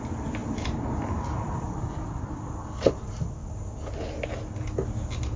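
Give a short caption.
Handling knocks and clicks of a plastic speaker housing being fitted back into a particleboard subwoofer enclosure.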